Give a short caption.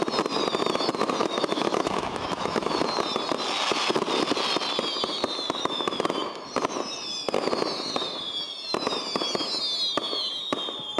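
Fireworks finale barrage: a dense, continuous rattle of bangs and crackling, with many overlapping whistles falling in pitch.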